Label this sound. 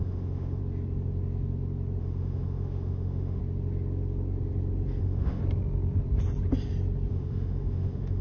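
car engine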